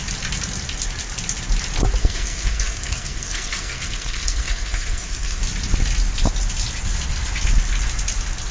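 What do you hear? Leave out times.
Steady rain falling during a thunderstorm, a constant hiss with a low rumble underneath. A few sharp taps of single drops landing close by stand out.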